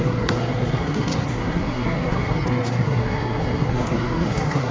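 Steady low room hum, with a faint click about half a second in.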